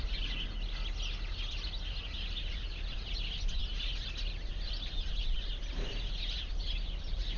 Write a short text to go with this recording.
The sounds of a bush full of sparrows nearby a cow pasture on a windy summer morning. Hupperdange, Spatzen und Kühe, Das Geräusch von einem Busch voller Spatzen nahe einer Kuhweide an einem windigen Sommermorgen. Hupperdange, moineaux et vaches, Le bruit d’un essaim de moineaux à proximité d’une prairie avec des vaches un matin d’été venteux.